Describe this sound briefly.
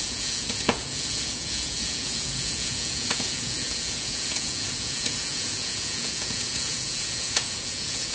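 Pressure cooker on a wood-burning stove hissing steadily as steam vents from its valve, a sign that it is up to pressure.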